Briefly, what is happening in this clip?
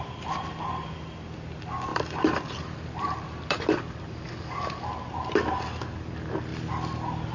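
Metal spoon scraping and clinking against a stainless steel canteen cup as fried rice is stirred, with a handful of sharp clinks. A dog barks in repeated short runs in the distance.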